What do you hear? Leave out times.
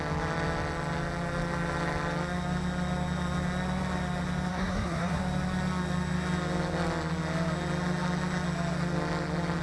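Electric motors and propellers of a multicopter in flight, recorded on board: a loud, steady whirring drone whose overtones waver up and down in pitch as the motor speeds change.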